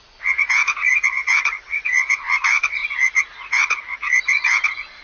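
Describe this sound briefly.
Tree frog calling: a few loud croaks.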